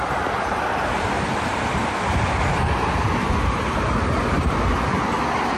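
Steady road noise from cars moving along a divided highway below, with wind buffeting the microphone in uneven gusts.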